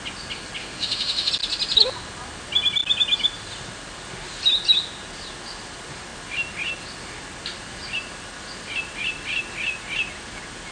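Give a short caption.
Songbirds singing outdoors.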